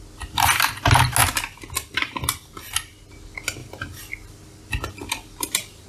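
Computer keyboard keystrokes and mouse clicks, irregular taps with a denser run of keystrokes about half a second in, then scattered single clicks.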